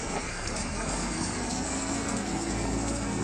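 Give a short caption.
Bull backhoe loader's diesel engine running under load as the machine drives and lifts a bucket of gravel.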